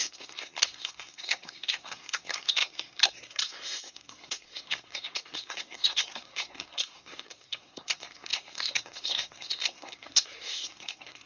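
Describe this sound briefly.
Close-miked eating of a sauced fried chicken drumstick: irregular wet chewing, lip smacks and small crunches.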